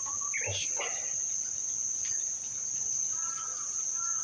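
A steady high-pitched insect sound, with a few short bird calls over it.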